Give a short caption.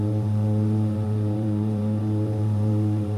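Cabin drone of a de Havilland Canada DHC-6-300 Twin Otter's two Pratt & Whitney PT6A turboprops in the climb: a loud, steady low propeller hum.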